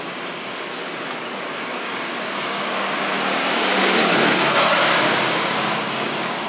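Motor vehicle noise that swells to a peak a little past halfway and fades again, as of a vehicle passing, over a faint steady high-pitched whine.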